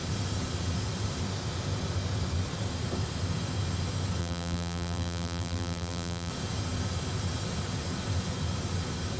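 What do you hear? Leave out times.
Steady flight-deck noise of an Airbus A320 in flight on autopilot: a constant low rumble with a hiss over it.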